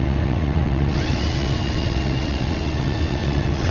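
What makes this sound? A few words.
ship machinery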